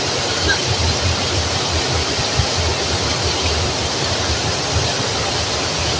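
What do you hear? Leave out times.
Water pouring over a low river weir and splashing into the pool below: a steady rushing hiss.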